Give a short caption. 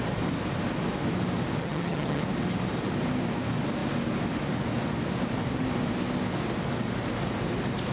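Machinery inside the deck of the Silver Spade, a Bucyrus-Erie 1850-B stripping shovel, running: a loud, steady mechanical noise with a low hum underneath.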